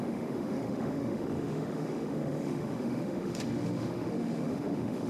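Steady low mechanical rumble of a cruise ship's interior, with a faint click about three and a half seconds in.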